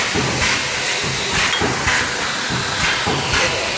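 CNC double-head wire mesh welding machine cycling its pneumatic welding heads, with a short air hiss about twice a second as the heads press and release at each weld.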